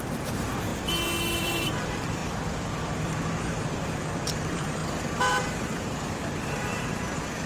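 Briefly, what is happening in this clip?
Dense city street traffic noise with a couple of short vehicle horn honks.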